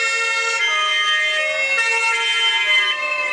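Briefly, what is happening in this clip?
German two-tone fire-truck sirens (Martinshorn) from several fire engines in turn, stepping back and forth between a high and a low note.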